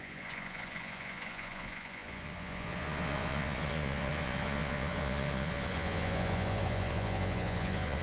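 Pickup truck engine revving up about two seconds in and then held at high revs under heavy load, straining to pull a vehicle stuck on a muddy slope.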